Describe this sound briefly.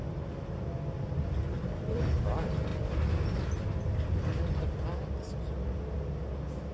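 Cabin sound of a New Flyer XD60 diesel articulated bus under way: the engine and driveline drone steadily, with a whine that drops early on, holds level while the bus cruises or waits.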